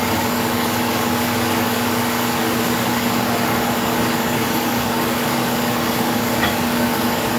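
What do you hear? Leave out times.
Steady electric machine hum of running shop equipment, several constant tones over a low noise. A few short knocks sound through it.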